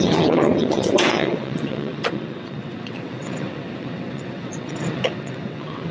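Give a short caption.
A farm vehicle's engine running, heard from inside its cab.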